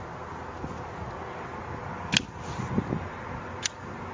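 Sharp metallic clicks from a snub-nosed revolver being handled during a reload drill, three in all: one about halfway through and two more close together near the end, over a faint steady hiss.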